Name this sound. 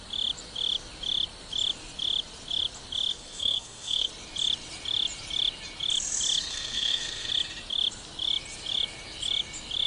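insect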